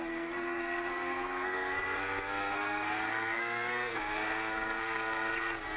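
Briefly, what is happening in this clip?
Motorcycle engine heard from on board at track speed, a loud, steady drone whose pitch climbs slowly.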